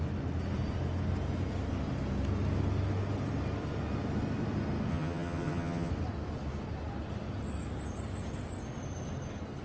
Soundscapes > Urban
Getting off the Bus and into the City(ST)
Recorded with Zoom H6studio XY built-in microphones.